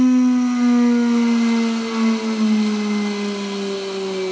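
Multicam MT22 CNC router spindle motor running with its collet empty, a whine that falls slowly and steadily in pitch as the spindle speed is brought down from 24,000 toward 4,000 RPM.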